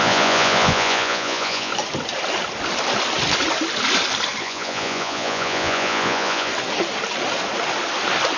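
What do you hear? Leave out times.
Sea waves washing and wind buffeting the microphone aboard a sailing yacht under way, swelling and easing.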